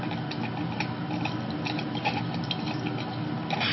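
Squeeze wash bottle of deionized water squirting onto a copper wire and into a glass beaker: faint scattered drips and ticks, with a louder rush of spray near the end.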